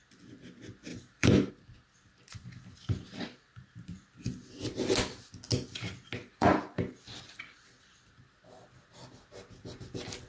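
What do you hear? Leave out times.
Kitchen knives cutting carrot on a plastic cutting board: irregular cutting strokes and knocks of the blade on the board, a few of them sharp and loud.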